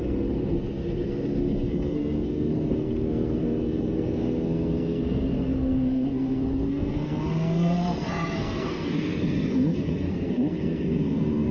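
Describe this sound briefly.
Several Simson single-cylinder two-stroke mopeds riding together, their engines rising and falling in pitch as they speed up and ease off.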